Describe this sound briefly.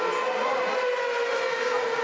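600cc supersport racing motorcycle's inline-four engine at high revs, a steady high whine that slowly falls in pitch as the bike passes and draws away.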